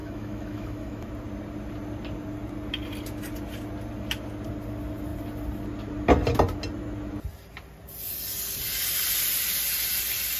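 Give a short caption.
Kitchen handling sounds: scattered knocks and clicks as a grill pan is set on a gas burner and steaks are handled, over a steady low hum.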